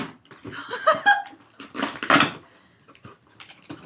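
Cardboard shipping box being opened: packing tape and cardboard ripping in a few short, loud tears, with handling noise between them.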